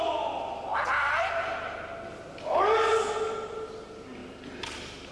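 Kendoists' kiai shouts in a large hall: long, held vocal cries, one at the start, another rising about half a second in, and a third rising about two seconds in that holds and fades. A short knock comes near the end.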